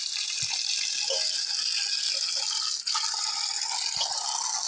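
A stream of water from a spout pouring and splashing into a steel pot of boiled siudi pieces being rinsed by hand. The flow dips briefly about three seconds in.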